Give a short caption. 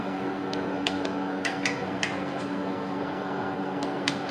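A click-type torque wrench makes sharp, scattered metallic clicks as it ratchets on the camshaft bearing cap bolts of a Toyota 4A-GE cylinder head, tightening them in sequence to 108 inch-pounds.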